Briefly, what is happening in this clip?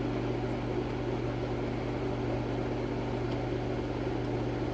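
Steady low machine hum, like a motor or appliance running, holding the same level with no change.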